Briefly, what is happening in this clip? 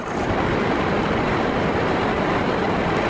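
Inside a car's cabin.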